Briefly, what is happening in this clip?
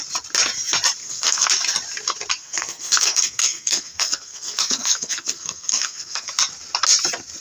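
A sheet of paper being folded and creased by hand for origami: irregular crinkling and rustling made of many quick, sharp crackles.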